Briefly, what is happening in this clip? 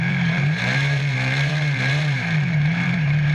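Piranha off-road buggy's engine running hard at speed, heard from the cockpit.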